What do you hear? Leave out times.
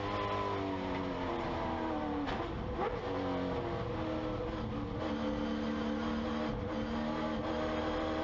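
1970 Chevrolet Camaro historic Trans Am race car's V8 engine at racing speed, heard from inside the stripped cockpit.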